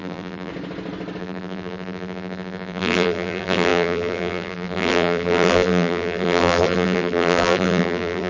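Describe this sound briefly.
Honda CX500 café racer's liquid-cooled V-twin engine idling steadily on its first start-up.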